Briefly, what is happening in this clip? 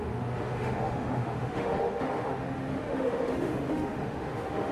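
JR East 205 series electric commuter train running, heard from inside the car: the traction motors hum in shifting tones over steady wheel and rail noise. A few clicks come from the rail joints.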